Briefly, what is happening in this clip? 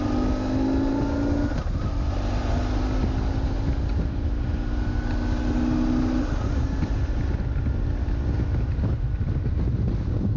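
BMW R1150GS's boxer twin engine riding under way, with heavy wind rumble on the microphone.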